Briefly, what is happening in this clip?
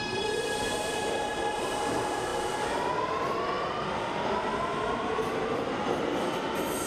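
Kawasaki R211A subway train's propulsion whine as it accelerates away from the platform.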